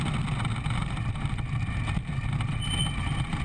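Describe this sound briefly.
Chevy-powered dragster engine idling steadily.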